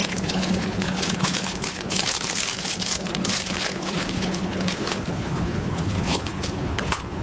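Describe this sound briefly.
Continuous crackling sizzle of burger patties frying on a flat-top griddle, mixed with the rustle and crinkle of greaseproof wrapping paper as a burger is wrapped by hand, over a steady low hum.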